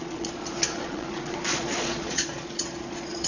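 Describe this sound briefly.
Miniature schnauzer puppies licking and nosing an emptied stainless steel feeding pan, with irregular small clinks and taps of metal. A faint steady hum runs underneath.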